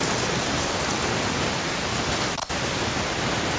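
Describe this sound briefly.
Steady hiss with a few sharp knocks and scrapes.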